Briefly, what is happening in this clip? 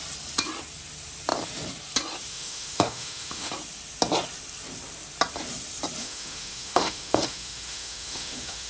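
Sliced meat sizzling as it stir-fries in a metal wok.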